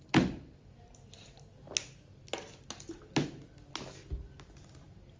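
Thin plastic water bottle crackling as it is gripped and handled: a run of about seven sharp crinkles over four seconds, the first the loudest.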